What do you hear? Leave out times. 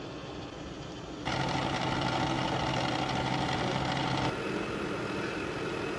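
Milling machine running and drilling into an aluminium block, in several short cuts that start and stop abruptly, with a quieter steady machine hum between them.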